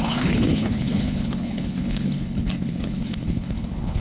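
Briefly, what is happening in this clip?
Small engine and propeller of a radio-controlled aerobatic model airplane in flight.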